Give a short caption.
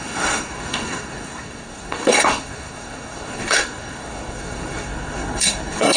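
Scattered sharp knocks and clinks of a sand-casting moulding flask and metal hand tools being handled and set down while a mould is made up.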